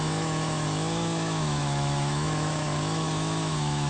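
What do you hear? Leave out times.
Ogawa 16-inch two-stroke chainsaw ripping along a log under load.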